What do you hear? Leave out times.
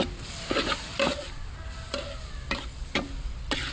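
Beef and okra being stir-fried in a pan: a utensil repeatedly clacks and scrapes against the pan over a steady sizzle.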